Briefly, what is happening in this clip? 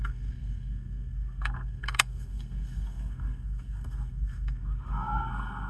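Sharp metallic clicks of a Benjamin Bulldog .457 big-bore PCP air rifle being loaded and cocked.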